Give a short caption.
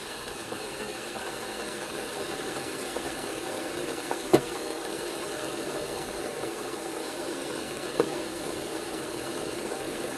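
Stainless whistling kettle heating water over a gel-fuel camping stove: a steady low rushing of the water working up towards the boil, not yet whistling. A few sharp ticks break through it.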